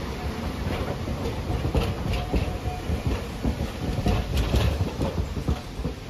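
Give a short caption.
Hiroshima Electric Railway streetcar no. 813 rolling past, its wheels clacking over the track in an irregular run of knocks over a low rumble.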